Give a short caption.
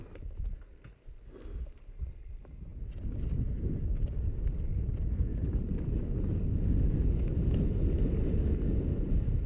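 Mountain bike riding a dirt and rock trail: wind noise on the microphone and tyre rumble, with scattered knocks and rattles as the bike rolls over roots and stones.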